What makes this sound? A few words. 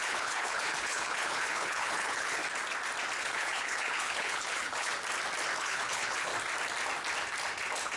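applause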